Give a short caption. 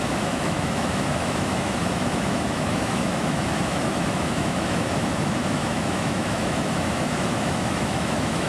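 River waterfall pouring over a rock ledge: a steady, unbroken rush of falling water.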